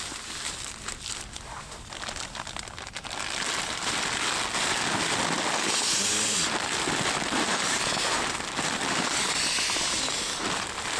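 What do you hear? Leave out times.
Crinkling, rustling fabric and gear as someone shifts around and settles in inside a small tent.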